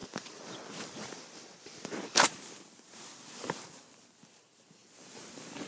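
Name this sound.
handling noise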